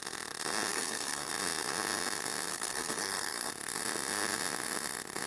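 MIG welding arc running with a steady, crackling buzz.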